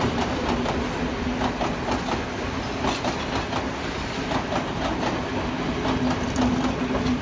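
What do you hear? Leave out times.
Diesel-hauled passenger train running past with its wheels clattering over the rail joints and a steady drone.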